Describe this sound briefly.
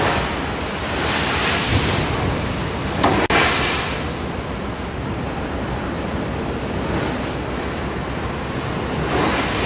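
Storm wind rushing over the microphone and rough sea breaking around a pitching boat, with several louder rushes of breaking water and gusts along the way.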